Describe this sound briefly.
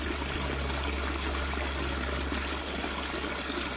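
Small woodland stream trickling and splashing over rocks, a steady flow of water.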